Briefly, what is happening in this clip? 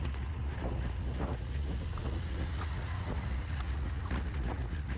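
Wind buffeting an action camera's microphone on a moving road bicycle: a steady, loud, low rumble with scattered short clicks.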